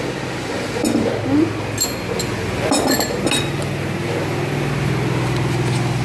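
A metal spoon clinking against a ceramic rice bowl, about four sharp clinks, over a low steady hum that grows louder in the second half.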